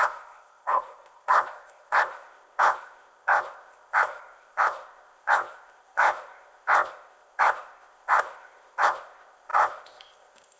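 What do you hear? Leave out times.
A dog barking at the helper hidden in the blind, the bark-and-hold (Verbellen) of protection work.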